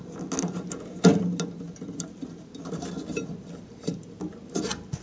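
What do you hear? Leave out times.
Irregular small clicks, taps and scrapes of hands handling wiring and a plastic fuse holder inside an opened microwave oven, while a replacement high-voltage fuse is fitted.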